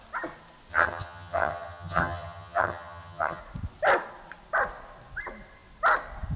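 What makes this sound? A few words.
dog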